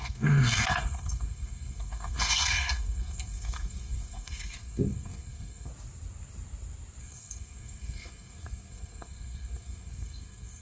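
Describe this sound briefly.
Engine oil dipstick being pushed into its tube and drawn out again: light metal clicks and scrapes.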